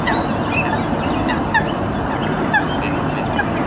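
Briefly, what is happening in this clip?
Mixed wild birds calling: many short, high chirps scattered throughout and a few louder, harsher calls, faint over a steady low background hum.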